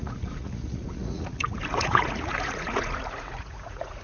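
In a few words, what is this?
canoe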